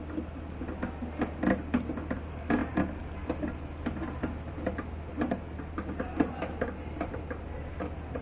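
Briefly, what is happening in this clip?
Hand screwdriver turning the screws that hold a replacement magnetron inside a microwave oven: irregular small metal clicks, knocks and scrapes of the tool and screws, over a steady low hum.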